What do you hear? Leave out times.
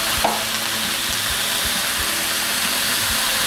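Diced bell peppers, red onion and tomatoes sizzling steadily in a stainless steel skillet as they fry in oil, with a few scattered light knocks of a knife on a cutting board as tomatoes are diced.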